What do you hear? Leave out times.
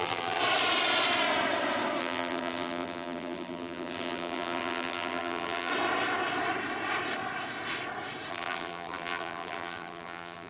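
JetCat P-220RXi turbine of a Fiat G91 scale model jet in flight.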